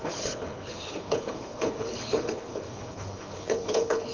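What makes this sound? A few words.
aerosol spray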